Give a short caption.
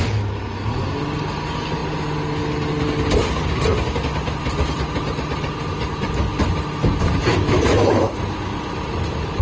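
Rear-loading garbage truck's diesel engine running, with the hydraulic whine of the cart tipper and packer blade rising and fading in several cycles. Sharp bangs of plastic garbage carts being tipped and knocked against the hopper come at irregular intervals.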